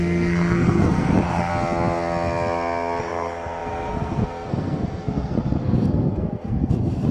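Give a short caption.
Model tow plane's engine and propeller running at takeoff power as it aerotows a scale Lo 100 glider off the ground and climbs away: a steady, loud drone whose pitch eases down a little as it pulls away.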